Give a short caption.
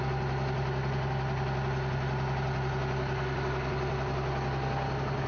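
A car engine idling steadily, a low even hum that neither rises nor falls, with faint voices in the background.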